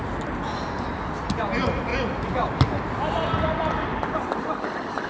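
A football being kicked on an artificial-turf pitch: a few sharp thuds, the loudest about two and a half seconds in, amid players shouting to one another.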